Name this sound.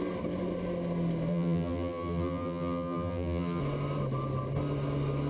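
car engine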